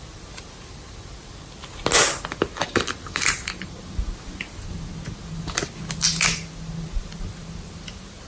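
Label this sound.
clay mould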